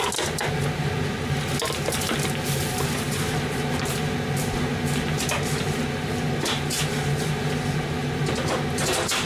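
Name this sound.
dishes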